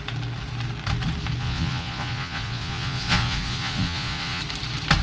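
Salted egg yolk sauce sizzling and bubbling in a frying pan as raw shrimps are laid into it, with a few sharp crackles, the loudest just past halfway and near the end.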